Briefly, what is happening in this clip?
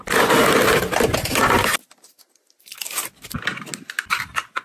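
Protective plastic film peeled and crinkled off a new alarm clock's screen in irregular tearing bursts, with sharp clicks as the clock's plastic buttons are pressed.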